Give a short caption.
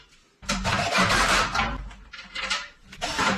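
Sheet-steel legs and braces of a bandsaw stand being handled and fitted together.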